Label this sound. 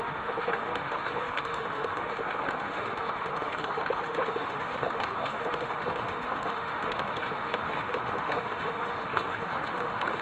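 pouring water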